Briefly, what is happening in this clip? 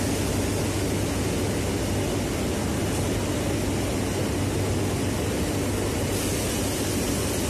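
Steady, loud industrial din of sugar-mill machinery running: conveyors, screens, motors and cyclone fans merge into a continuous rumble and hiss over a constant low hum.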